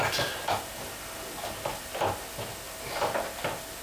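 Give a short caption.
Scattered clicks and light knocks of LED replacement tubes being fitted and swivelled into the lampholders of a fluorescent light fitting.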